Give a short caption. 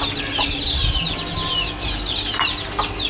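Chickens clucking, over a constant high chirping and a low steady hum.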